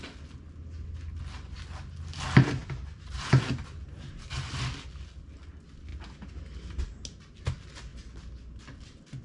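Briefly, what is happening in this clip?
Crisp lettuce being cut up, in a series of short, irregular crunches and crackles of leaves.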